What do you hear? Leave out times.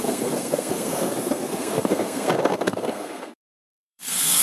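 A steam train heard from on board: steady running noise.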